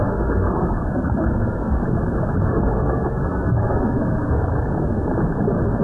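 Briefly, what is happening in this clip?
Paddle strokes from a surf ski's wing paddle, the blades dipping and pulling through water with small, irregular splashes over a low rumble.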